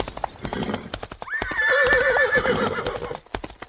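A horse galloping, its hooves clip-clopping fast, with a trembling whinny that starts sharply about one and a half seconds in and lasts about two seconds.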